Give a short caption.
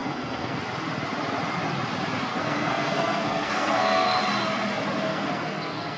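A steady rushing noise with no clear single source.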